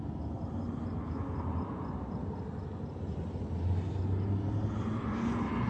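A car driving past, its engine and tyre noise swelling to a peak near the end over a steady low traffic rumble.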